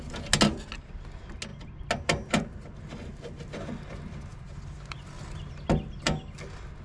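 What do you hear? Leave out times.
Irregular clicks, taps and knocks of hand work on a furnace, mounting a replacement control board, over a steady low hum.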